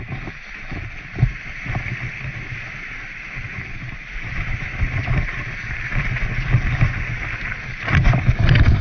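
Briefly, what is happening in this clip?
Mountain bike riding over a rough trail: irregular low knocks and rattles from the tyres and frame hitting bumps, over a steady high hiss.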